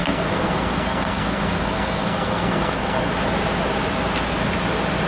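Steady machine hum and hiss of a restaurant kitchen, with one sharp click shortly after the start.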